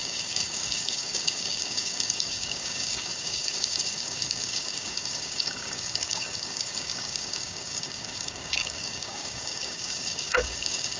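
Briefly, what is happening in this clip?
Underwater background crackle heard through a camera housing: a steady high-pitched crackling hiss of fine clicks, with a few sharper clicks.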